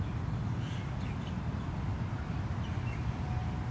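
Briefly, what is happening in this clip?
Urban park ambience: a steady low rumble of distant city traffic, with a few faint bird chirps and small ticks scattered over it.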